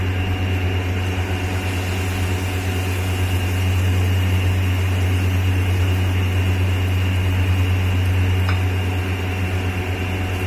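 Steady low mechanical hum with a faint even hiss underneath, and two light clicks, one at the start and one about eight seconds in.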